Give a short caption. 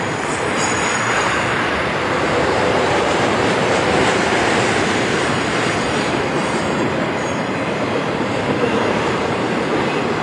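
Florida East Coast Railway double-stack container freight train rolling past at a grade crossing.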